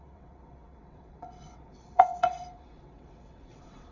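A faint tap, then two sharp clinks about a quarter second apart, each with a short ringing tone: dishware knocking as steak is served onto a plate with a wooden spatula.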